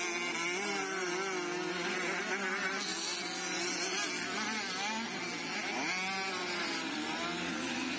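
Motocross bikes racing on a dirt track, several engines running at once, with the loudest engine note rising and falling again and again as the riders open and close the throttle.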